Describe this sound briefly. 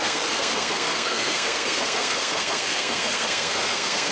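Container wagons of a freight train rolling past, a steady loud noise of steel wheels running on the rails.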